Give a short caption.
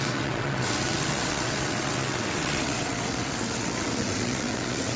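Heavy machinery running steadily and loudly: a constant low hum under a dense hiss, with no break or change in speed.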